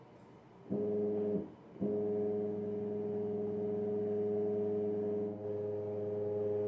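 Closed-loop stepper motor driving a belt-driven 4th-axis rotary table: a steady electric hum with several tones that starts about half a second in, stops briefly, then runs on.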